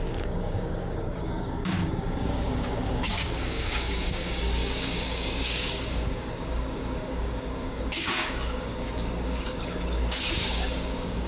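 Toilet on a Long Island Rail Road M7 railcar flushing into its stainless steel bowl. There is a sharp click about one and a half seconds in, followed by four short hissing rushes of water a couple of seconds apart, all over the steady low rumble of the railcar.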